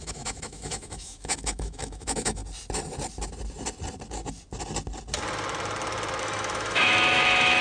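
A pen scratching across paper in quick, irregular strokes for about five and a half seconds. Then a steady electric hum holding several pitches takes over and steps up louder near the end.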